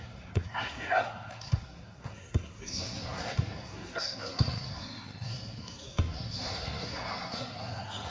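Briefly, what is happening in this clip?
Basketball bouncing on an indoor gym court in a large echoing hall, with players' and spectators' shouts.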